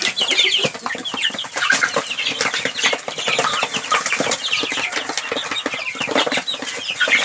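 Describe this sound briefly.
A pen full of young chicks peeping without pause, a dense chatter of short high cheeps as they feed.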